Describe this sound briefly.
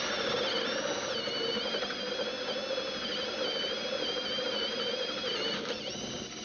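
Bosch cordless drill spinning a Bosch multi-blade hole saw through a wooden board while the saw is rocked to keep it cutting.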